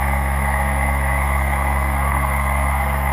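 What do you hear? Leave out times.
Light aircraft's engine and propeller droning steadily in cruise, heard from inside the cabin.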